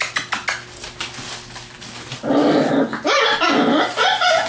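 Border collie puppies play-fighting, growling and yapping repeatedly from about halfway in, after a few light clicks near the start.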